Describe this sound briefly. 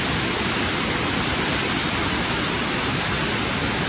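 Steady rushing noise of the Parvati river in flood, fast muddy water churning in a swollen channel after cloudbursts.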